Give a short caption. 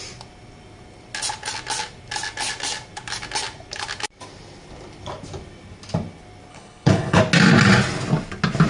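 Kitchen food-preparation handling sounds.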